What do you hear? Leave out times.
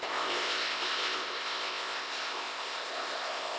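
Handheld power tool cutting off fender screws.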